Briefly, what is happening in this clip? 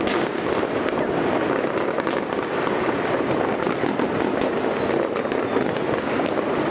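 Many fireworks and firecrackers going off at once all around, their bangs and crackles running together into a loud, unbroken noise with countless sharp pops on top.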